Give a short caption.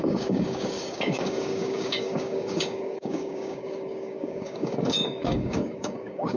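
Knocks, taps and clatters of small hard objects being handled, some loose and close together, over a steady low hum.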